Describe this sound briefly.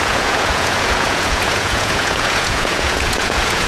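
Steady tropical rain, an even hiss.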